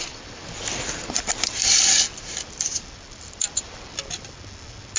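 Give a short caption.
Fishing tackle being handled while pike float rigs are set out.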